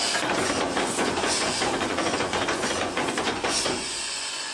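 Type 69-II tank's 38.8-litre V12 diesel engine running on its first start in 29 years, a loud, dense clatter with hiss. The clatter stops abruptly about four seconds in, leaving a lower steady hum.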